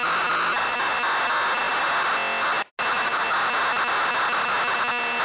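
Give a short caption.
Raw binary data played back from a Compact Cassette, a bare bit stream with a sync bit every 8 bits and no error correction.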